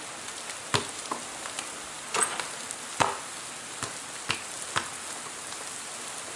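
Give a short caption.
Heavy rain falling steadily, with scattered sharp taps and drips throughout.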